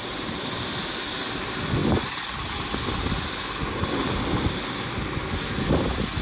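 Railway platform ambience: a low, uneven rumble with two louder thumps, about one and a half and five and a half seconds in.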